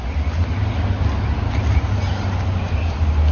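A steady low rumble, with a few faint ticks over it.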